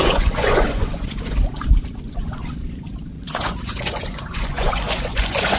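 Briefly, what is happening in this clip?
Sea water sloshing and splashing against a small boat in irregular surges, over a steady low rumble.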